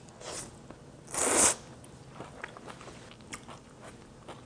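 Mouth sounds of eating glass noodles made from sweet potato starch: a short slurp, then a louder, longer slurp about one and a half seconds in as the noodles are sucked up, followed by faint chewing clicks.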